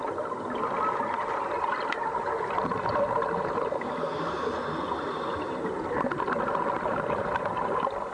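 Underwater gurgling and bubbling of air escaping from the swimmers' breathing air hoses, over a steady low hum.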